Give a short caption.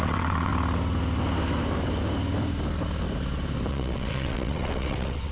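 2020 Harley-Davidson Fat Boy's V-twin, fitted with a Screamin' Eagle Stage IV 117 kit, running under way.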